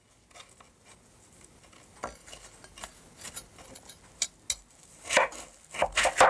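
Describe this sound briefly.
A kitchen knife chopping candied winter melon on a bamboo cutting board: sharp knocks that come in short runs with pauses between them.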